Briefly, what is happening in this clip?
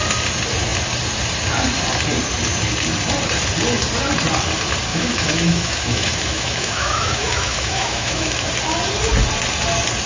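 Diced russet potatoes frying in canola oil in a nonstick pot: a steady sizzle with many fine crackles as they cook down toward brown and crispy.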